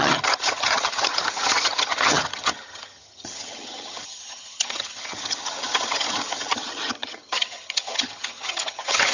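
Clear plastic wrapping crinkling and crackling as it is cut with scissors and pulled off a large cardboard box, with a quieter spell in the middle.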